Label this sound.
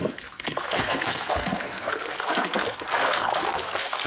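water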